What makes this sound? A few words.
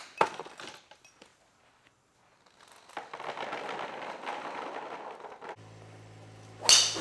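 golf ball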